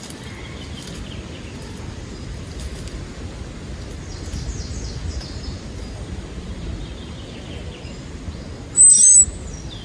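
Wild songbirds calling in woodland: thin, high notes scattered throughout, with one loud, sharp high call about nine seconds in, followed by a short falling note.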